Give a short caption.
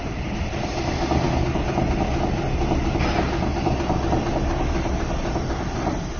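HighTex 733-30 extra heavy duty long-arm lockstitch machine sewing through a thick stack of layered fabric.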